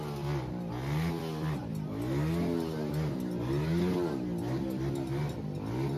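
Small motorcycle engines revved over and over, the pitch rising and falling in quick repeated throttle blips.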